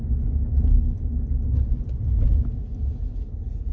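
2020 Ford Super Duty pickup with the 7.3-litre Godzilla gas V8 driving slowly, a steady low rumble heard from inside the cab.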